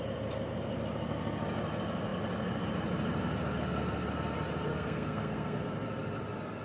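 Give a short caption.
Class 204 (V100-type) diesel locomotive running light.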